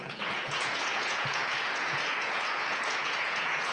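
Audience applauding, building up over the first half second and then holding steady.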